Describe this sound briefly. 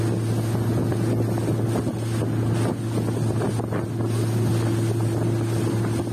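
Speedboat engine running at a steady pitch while the boat travels across choppy water, with wind buffeting the microphone.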